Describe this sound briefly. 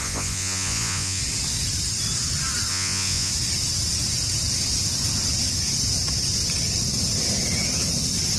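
Steady high buzzing of cicadas.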